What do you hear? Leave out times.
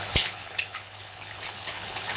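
Chopped tomatoes frying in oil in a pan on a gas stove, a steady soft sizzle. A few sharp clicks stand out.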